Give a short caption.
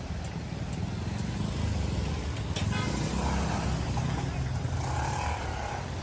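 Street traffic: engines of jeepneys, motorcycles and tricycles running close by in a steady low rumble.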